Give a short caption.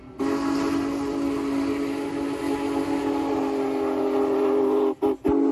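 Union Pacific 4014 Big Boy steam locomotive blowing its whistle, several notes sounding together, as it approaches.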